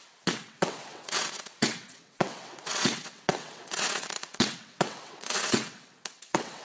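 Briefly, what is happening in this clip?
A multi-shot fireworks barrage firing.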